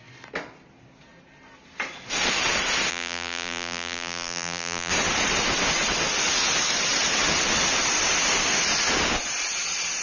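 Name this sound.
plasma cutter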